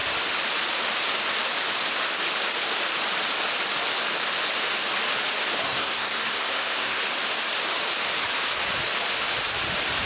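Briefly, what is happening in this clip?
Snowmelt mountain stream rushing and cascading over rocks, a steady rush of water.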